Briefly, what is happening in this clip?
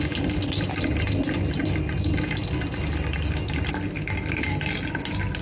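Melted ghee poured in a thin stream into a nonstick pot, a steady liquid trickle with many small crackles.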